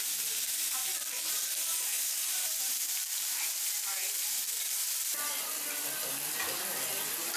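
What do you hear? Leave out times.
Sliced meat sizzling steadily on a Korean barbecue tabletop grill.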